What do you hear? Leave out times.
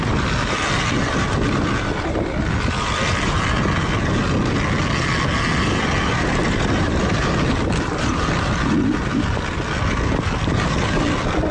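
Surron Ultra Bee electric dirt bike being ridden along a rocky dirt trail, heard from the rider's camera: a loud, steady rush of drivetrain, tyres on dirt and rock, and wind on the microphone, with small knocks as the bike jolts over rocks.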